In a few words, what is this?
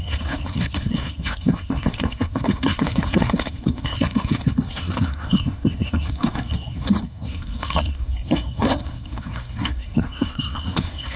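mixing bowl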